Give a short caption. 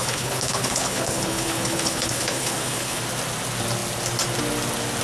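Soft, irregular key clicks of typing on an AlphaSmart portable word processor's keyboard, coming in quick runs with short pauses.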